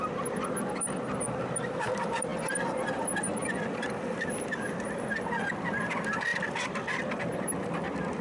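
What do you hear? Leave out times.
G scale model hopper cars rolling along the track, wheels clicking over the rails, with faint, intermittent high-pitched squealing from the wheels.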